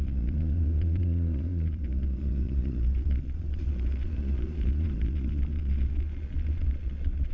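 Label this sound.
motorcycle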